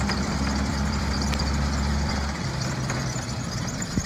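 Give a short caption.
Engine of a Joyner side-by-side running under way, a steady low drone.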